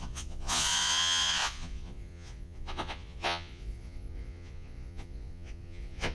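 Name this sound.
impact driver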